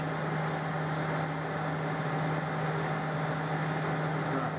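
Metal lathe running under power, a steady hum with a continuous whirring noise, as a carbide insert tool step-turns a convex face on a steel workpiece.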